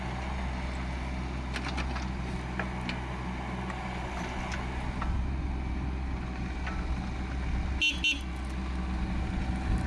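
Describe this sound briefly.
JCB 16C-1 mini digger's diesel engine running steadily while the digger works a soil pile.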